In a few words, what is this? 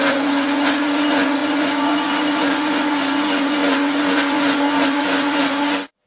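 mixer grinder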